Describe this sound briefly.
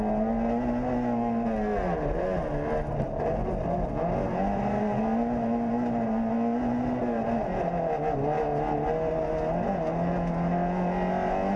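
Peugeot 106 F2000 rally car's four-cylinder engine, heard from inside the cabin, revving hard at full throttle. Its pitch climbs and falls back again and again as the driver shifts gears and lifts for corners.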